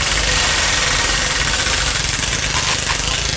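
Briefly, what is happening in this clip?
Toy machine gun rattling without a break.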